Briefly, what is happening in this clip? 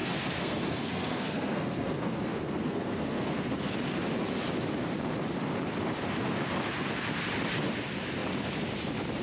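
Steady wind buffeting the microphone, over the wash of surf on a shingle beach.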